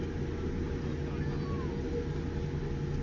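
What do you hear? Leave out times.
Boeing 787-9 cabin noise while taxiing: a steady low rumble from the idling Rolls-Royce Trent 1000 jet engines and the airliner rolling on the taxiway, with a constant hum. Faint passenger voices sit underneath.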